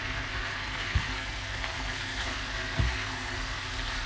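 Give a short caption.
Kering tempe (tempe strips, peanuts and sweet soy sauce) sizzling as it is stir-fried in a non-stick wok, with a steady hum underneath and a few light knocks of the silicone spatula against the pan.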